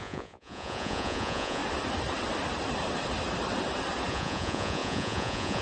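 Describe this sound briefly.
Water released over an arch dam's crest spillways in a curtain-like 'sudare' discharge, pouring down the concrete face as a steady rushing of falling water.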